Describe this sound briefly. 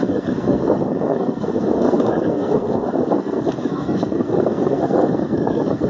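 Wind noise on a phone's microphone over the wash of breaking surf, with voices in the background.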